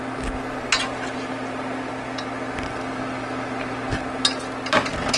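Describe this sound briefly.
A slotted metal serving spoon clicking against a ceramic plate as food is spooned onto it: a few light clinks.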